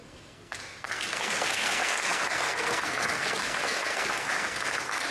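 An audience applauding, the clapping starting sharply about a second in and then holding steady.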